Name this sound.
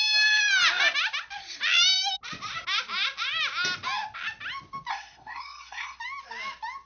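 woman laughing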